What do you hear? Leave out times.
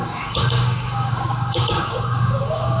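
Computer mouse clicking.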